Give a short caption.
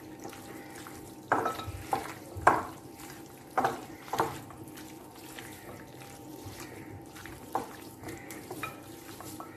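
Raw chicken lollipop pieces being mixed by hand in a glass bowl of wet spice marinade: soft, wet mixing sounds with scattered light knocks against the bowl.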